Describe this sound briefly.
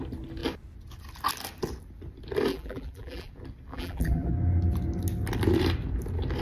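Close-miked eating: loud, sharp crunches of red tortilla chips loaded with burrito-bowl toppings being bitten, with chewing between bites.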